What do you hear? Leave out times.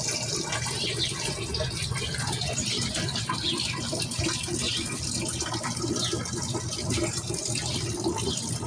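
Steady sound like running water, with many faint, short, high-pitched chirps scattered through it.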